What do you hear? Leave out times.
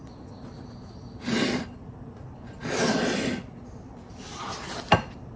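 Bread rolls being pulled apart and handled on a ceramic plate.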